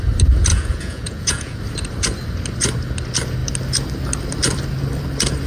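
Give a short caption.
Ferrocerium fire-starter rod scraped hard with a metal striker to throw sparks onto wood shavings.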